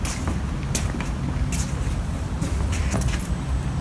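Footsteps on wooden decking: irregular light knocks, roughly one to two a second, over a steady low hum.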